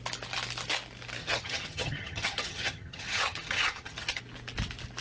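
A plastic trading-card pack wrapper crinkling and rustling as it is handled, with many sharp, irregular crackles.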